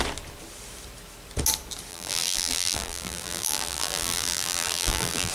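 A gravity-feed steam iron pressing a cut fabric piece: a few sharp knocks and clicks as it is handled on the table, and hisses of steam, the longest about two seconds in.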